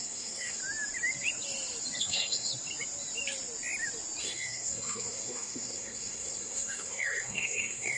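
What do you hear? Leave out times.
Steady high-pitched drone of insects, with birds chirping in short scattered bursts.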